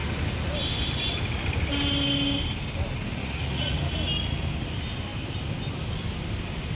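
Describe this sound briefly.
Busy street traffic with vehicle horns tooting several times over people's voices.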